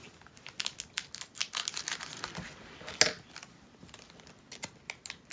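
Foil booster-pack wrappers crinkling and rustling as they are handled, in scattered sharp crackles, the loudest about three seconds in.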